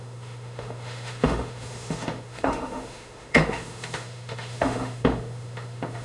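Stainless steel colander knocking and clattering against the chopping board as hands press grated courgette and sweet potato down on a paper towel to squeeze the water out: about seven irregular knocks, the loudest about three and a half seconds in. A low steady hum runs underneath.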